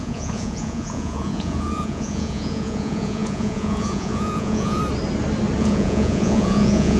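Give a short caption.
A motor vehicle passing.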